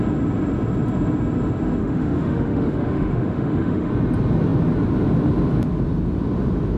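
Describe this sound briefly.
Steady cabin noise inside a Boeing 737-600 on approach with flaps extended: the CFM56-7 engines running and air rushing past the fuselage, a loud, even noise heavy in the low end.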